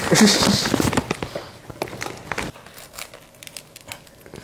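A bag of potato chips crinkling, with the chips crunching as they are crushed inside it, dense for about the first two and a half seconds and then dying down to a few faint rustles.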